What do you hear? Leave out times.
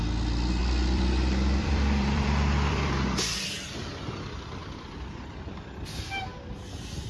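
Mack MR garbage truck's diesel engine running as the truck drives, getting louder as it pulls ahead.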